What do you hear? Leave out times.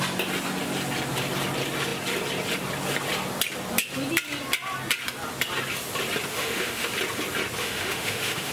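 Street-food cooking clatter: irregular sharp clacks and knocks of metal utensils over a steady hiss.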